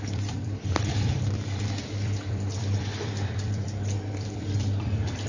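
Wet squelching of hands working a thick hung-curd masala marinade into a whole raw chicken, over a steady low hum.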